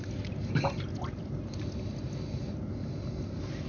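Steady low rumble on a small fishing boat on the river, with a light knock about a second in.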